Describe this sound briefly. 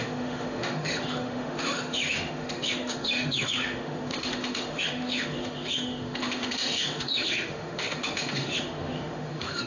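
Pet budgerigars chattering.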